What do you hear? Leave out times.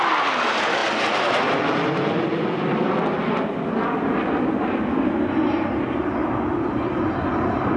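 Four F/A-18 Hornet jets, each with twin General Electric F404 turbofans, flying past overhead in formation with loud jet noise.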